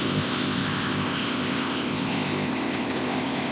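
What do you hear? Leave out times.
Competition pulling tractor's engine running hard at full throttle under load, a steady deep note that wavers slightly in pitch, with a rushing noise over it.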